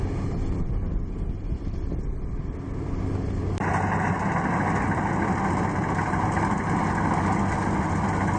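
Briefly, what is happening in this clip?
Kubota DC70 rice combine harvester's diesel engine running steadily with its harvesting machinery, a constant low drone.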